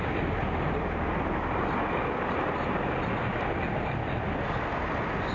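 A Class 166 diesel multiple unit running past close by and pulling away: a loud, steady, dense rumble of engine and wheel noise, dropping a little about five seconds in.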